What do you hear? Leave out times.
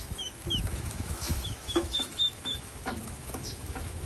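Newly hatched Pekin ducklings peeping: many short, high peeps in scattered runs over a low background rumble.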